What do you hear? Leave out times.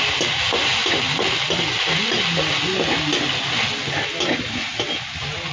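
Garlic paste sizzling in hot mustard oil in a metal wok.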